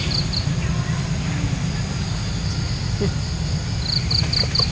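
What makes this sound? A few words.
bird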